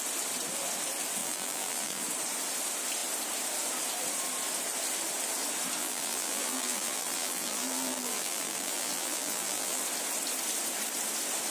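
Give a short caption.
Heavy rain pouring steadily onto a flooded paved yard, splashing into standing puddles.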